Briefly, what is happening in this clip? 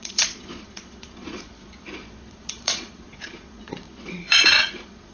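Crab legs being cracked and snapped apart by hand.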